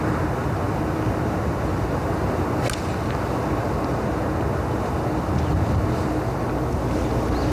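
A golf club strikes the ball on a fairway approach shot: a single sharp click about two and a half seconds in, over steady wind rumbling on the microphone.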